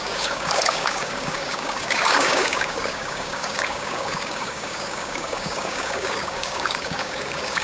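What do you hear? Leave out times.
Shallow river water trickling and flowing steadily.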